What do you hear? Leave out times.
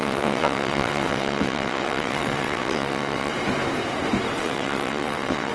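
Blue JNA bogie box wagons of a freight train rolling past, wheels clicking over the rails at irregular intervals above a steady rumble.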